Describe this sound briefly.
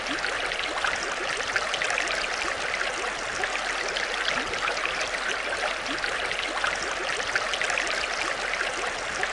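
Steady bubbling and trickling of a home aquarium's aeration: a constant fine fizz of many small air bubbles breaking at the water surface.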